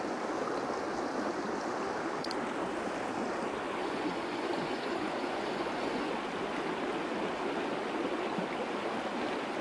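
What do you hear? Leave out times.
Shallow river running high and fast over small rapids: a steady rush of water.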